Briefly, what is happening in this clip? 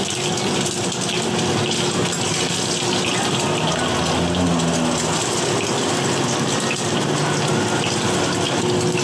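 Steady hissing and splashing at a street-food cooking stall, with scattered clinks of cookware and utensils over a low steady hum.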